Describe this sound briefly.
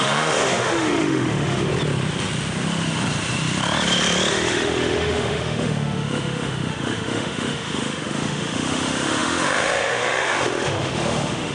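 Several off-road dirt bike engines revving as the bikes ride one after another through deep mud, their pitch rising and falling again and again with the throttle.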